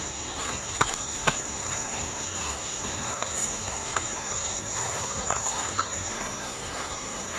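Steady high-pitched drone of insects in tropical vegetation, with scattered crunching footsteps, first on gravel and then on grass and leaves.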